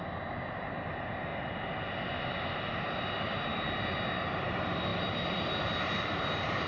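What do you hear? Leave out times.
Boeing 767 jet airliner flying low overhead on approach with landing gear down.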